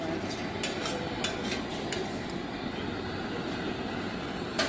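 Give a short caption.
Handheld gas blowtorch fed by a hose.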